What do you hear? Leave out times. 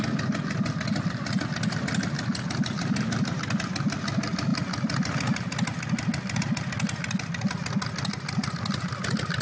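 Orange County Choppers custom chopper motorcycle engine running at idle through its exhaust with a steady pulsing beat.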